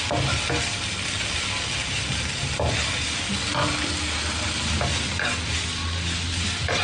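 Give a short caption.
Slices of boiled beef sizzling in a little palm oil in a nonstick wok, being browned until slightly crisp. A steady frying hiss runs under irregular scrapes and taps of a wooden spatula against the pan as the slices are stirred and turned, about eight in all.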